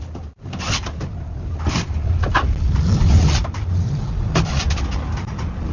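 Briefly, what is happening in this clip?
Cordless drill/driver driving screws into the drywall panels and metal stud framing of a cabinet, its motor whirring in many short bursts.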